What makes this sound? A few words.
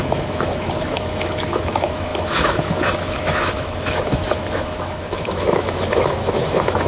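deer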